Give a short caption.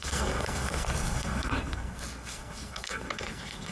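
Brown paper bag crinkling and rustling in the hands, with scattered sharp crackles, as dried potato flakes are poured from it into a camping pot.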